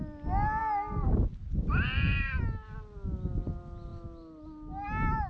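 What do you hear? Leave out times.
Two stray cats yowling at each other in a standoff: a series of about five long, wavering wails that rise and fall, some overlapping, the threat calls that come before a cat fight.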